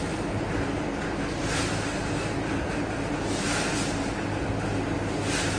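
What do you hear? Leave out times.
Four strands of thin jute twine drawn over a firework shell as it is wrapped by hand.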